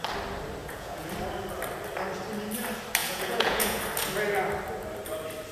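Celluloid-type table tennis balls clicking sharply off tables and rackets in a reverberant hall, a handful of separate ticks with the loudest in the middle.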